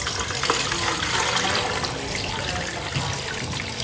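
Dark herbal brew poured steadily from a nonstick pan through a metal strainer into a pot, the liquid trickling and pouring.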